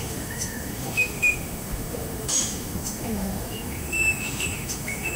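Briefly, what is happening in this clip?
Wild birds chirping and calling in bushland.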